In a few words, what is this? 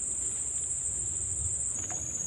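insects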